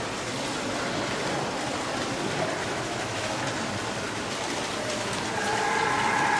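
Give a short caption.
Steady hiss of water falling, like rain.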